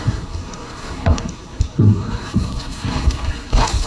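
Three dull knocks on an aluminium diamond-plate panel as it is gripped and handled by gloved hands, about a second apart, the middle one the loudest with a heavy thump.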